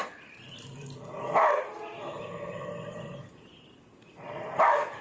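Dog growling in a steady low rumble, with three louder barks: one right at the start, one about one and a half seconds in, and one near the end. It is warning off a man who is trying to touch it.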